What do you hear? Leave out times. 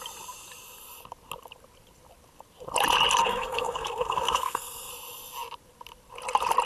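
Scuba diver breathing through a regulator underwater.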